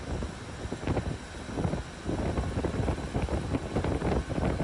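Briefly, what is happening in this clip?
Cabin noise of an SETC AC sleeper coach at highway speed: steady engine and road noise, with frequent rattles and knocks from the bus body.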